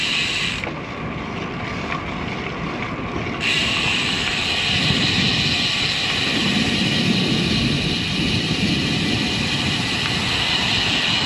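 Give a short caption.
Road bike rolling along a paved path, with steady wind and tyre noise and a rear freehub buzzing as the rider coasts.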